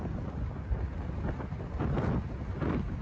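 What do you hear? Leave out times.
Wind buffeting the microphone: a steady low rumble.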